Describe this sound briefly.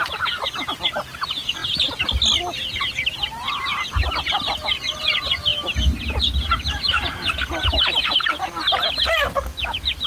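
A flock of native village chickens clucking while they feed on scattered grain, with many short high calls overlapping.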